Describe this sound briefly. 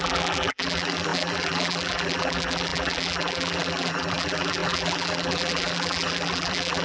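Water rushing down an open water slide flume: a steady, even rush of splashing water.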